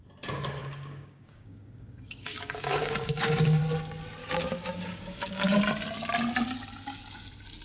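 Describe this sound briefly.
Rust remover poured into a tall metal tube, its ringing pitch rising as the tube fills, in two long pours.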